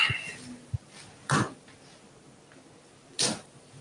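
Three short knocks and clicks of handling noise as a person gets up from a desk and moves things on it. The first is the loudest.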